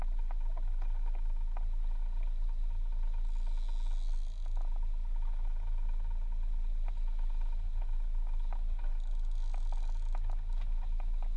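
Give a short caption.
Fishing boat's engine running at a steady low drone.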